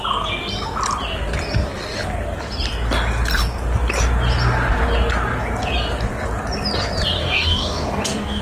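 Small birds chirping repeatedly in the background over a low rumble, with soft sounds of eating by hand: fingers working food on plates, and chewing.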